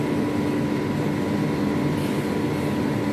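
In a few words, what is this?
machine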